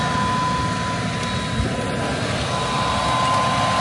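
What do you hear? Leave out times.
Versatile DT620 tracked tractor's diesel engine running steadily under load while pulling a planter, with a steady whine over the rumble.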